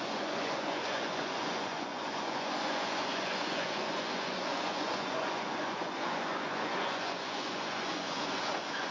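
Street tram rolling along its rails: a steady, even noise of wheels and car body, with no change in pace.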